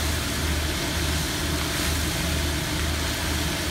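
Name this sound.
ambient noise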